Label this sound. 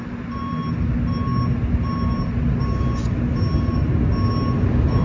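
backup alarm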